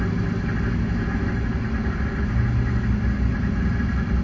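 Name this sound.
race car engine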